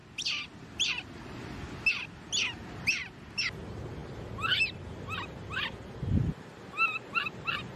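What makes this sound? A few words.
monkey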